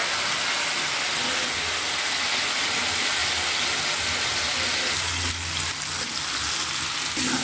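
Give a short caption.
Mustard-paste masala with potato pieces sizzling and bubbling in oil in a pan while being stirred with a spatula.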